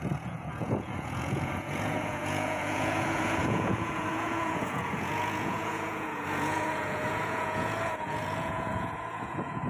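Kubota 21 hp mini tractor's diesel engine running steadily under load as it pulls a sugarcane ratoon fertilizer-and-earthing-up implement through the soil, with a steady whine over the engine note.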